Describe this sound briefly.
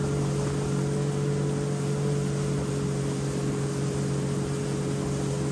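Jet ski engine running at cruising speed.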